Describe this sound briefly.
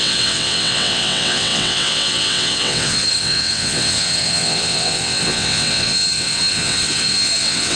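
Steam whistle of Union Pacific 4-8-4 No. 844 sounding a chord of several tones in four blasts, long, long, short, long: the grade-crossing signal. A steady rushing noise runs underneath.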